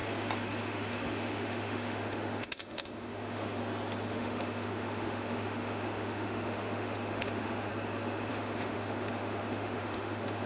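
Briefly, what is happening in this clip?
Small metallic clicks and scrapes of an external snap ring being handled and fitted into its groove on a steel shaft, over a steady low hum.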